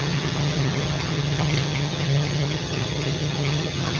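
Pages of a hardcover comic-book omnibus being flipped, a soft paper rustle with a few faint page ticks, over a steady low hum and hiss.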